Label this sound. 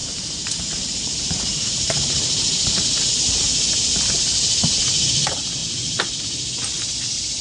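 insects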